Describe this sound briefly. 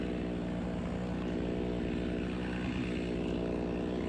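Gas chainsaw running flat out at a steady pitch, held in a cut through a palm trunk.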